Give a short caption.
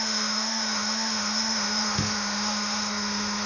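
Electric immersion blender running steadily, blending béchamel sauce in a stainless steel pot; a continuous motor whir.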